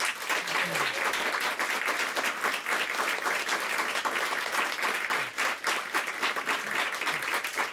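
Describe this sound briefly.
An audience applauding steadily.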